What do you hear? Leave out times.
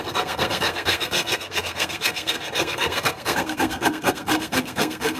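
Steel chisel scraping rust off a thin steel saw blade on a wooden bench: a harsh metal-on-metal rasp in rapid repeated strokes.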